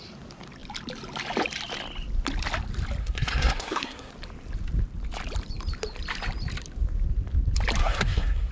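Water splashing and sloshing against the side of an inflatable float tube in irregular bursts, with wind rumbling on the microphone from about one and a half seconds in. A bird chirps faintly a couple of times.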